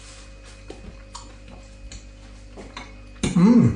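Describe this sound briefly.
A metal fork lightly clinking and scraping against a food dish during eating, as faint scattered taps.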